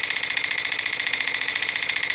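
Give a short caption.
Film projector running: a steady, rapid mechanical clatter of film being pulled through the gate.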